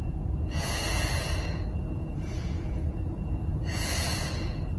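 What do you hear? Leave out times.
A woman breathing audibly through a Pilates exercise.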